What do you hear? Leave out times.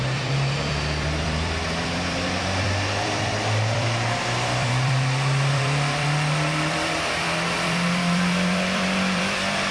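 Mazda MX-5's 1.8-litre four-cylinder engine on a chassis dyno doing a power run.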